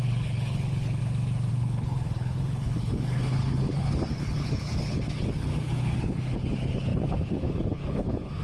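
A motorcycle engine running steadily at low speed, with wind rumbling on the microphone from about three and a half seconds in.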